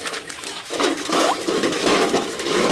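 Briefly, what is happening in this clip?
Water sloshing and splashing in a steel basin as a large batch of duck eggs is scrubbed by hand with scouring pads, with eggs knocking against one another and the basin.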